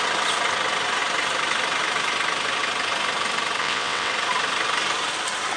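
A vehicle engine idling steadily, faint and easing off slightly toward the end.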